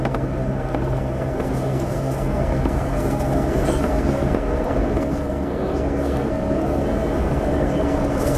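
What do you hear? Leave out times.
Car cabin noise while driving: the engine and tyres make a steady hum with a constant low drone, heard from inside the car.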